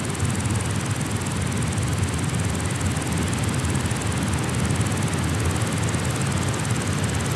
Soundscapes > Nature
Grasshoppers and crickets chirp in a field
Recorded with TASCAM DR100mk2 +rode stereo mic . Night time field grasshoppers crickets